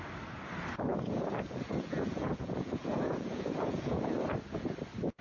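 Wind buffeting a phone microphone, starting as a steady rush and turning into irregular hard gusts after about a second, with sea surf beneath. It cuts off abruptly near the end and gives way to a quieter steady wind.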